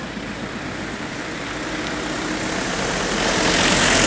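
A motor vehicle passing close by: its engine and tyre noise swells steadily, peaks near the end, then begins to fade.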